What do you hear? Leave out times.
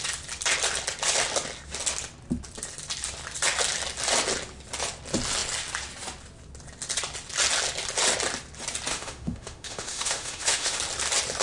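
Trading card packs and their plastic wrapping crinkling and tearing as they are handled, in irregular crackles.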